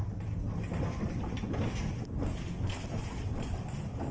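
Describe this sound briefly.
Tram in motion heard from inside the passenger car: a steady low rumble with continual rattling and clattering from the car and its wheels on the rails.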